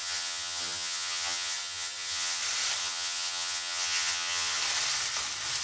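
Sliced onions, green chillies and masala paste sizzling faintly in oil in a nonstick pan as a wooden spatula stirs and scrapes them.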